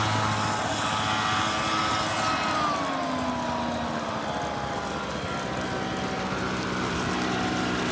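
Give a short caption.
Small two-stroke engine of a backpack rice-seed blower running steadily while broadcasting seed.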